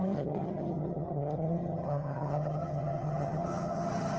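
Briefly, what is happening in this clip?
Two Nissan S13 drift cars drifting in tandem: their engines rev up and down over and over with the throttle, and the tires squeal and skid in several long stretches.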